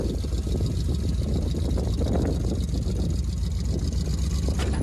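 A vehicle engine idling with a steady low rumble.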